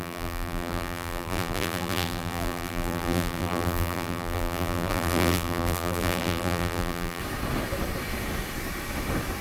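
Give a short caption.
Passenger train running along the line, a loud steady rumble of wheels on rails with short bursts of clatter now and then.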